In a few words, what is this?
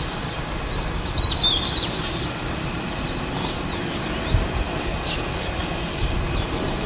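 bird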